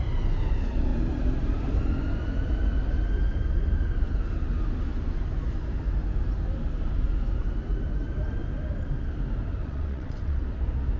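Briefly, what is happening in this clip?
Emergency vehicle siren wailing slowly up and down.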